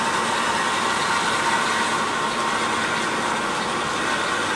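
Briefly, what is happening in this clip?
Mercedes-Benz 1626 coach driving at a steady speed: a constant road and engine drone with a steady higher hum.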